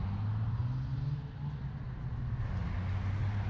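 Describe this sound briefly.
Road traffic: a vehicle's engine pulls away.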